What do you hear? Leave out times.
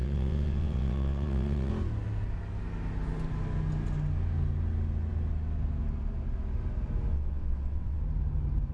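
1972 Chevrolet Nova's V8 engine and exhaust heard from inside the cabin while driving.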